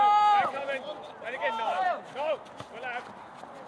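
Footballers' voices shouting across the pitch: one long, high held call at the start, then a few shorter shouts about one and a half seconds in.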